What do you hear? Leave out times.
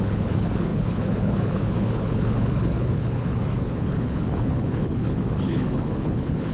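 Motorized snow tow (motor-dog) engine running steadily under way, with a constant drone and some wind noise on the microphone.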